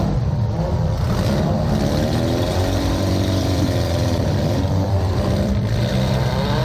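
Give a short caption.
Demolition derby car's engine heard from inside the stripped cabin, running hard and revving up and down as the car manoeuvres, with the exhaust pipe coming straight up through the hood.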